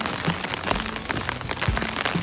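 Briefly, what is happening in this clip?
Light drizzle falling: a steady hiss dotted with many small ticks of drops.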